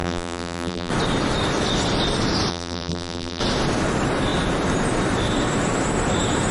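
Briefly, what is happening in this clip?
Forest ambience: a steady hiss with scattered bird calls and high insect trills.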